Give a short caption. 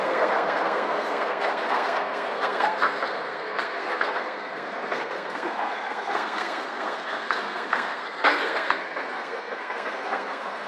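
Freight train of covered hopper cars rolling past, wheels clacking over rail joints with a few sharper knocks.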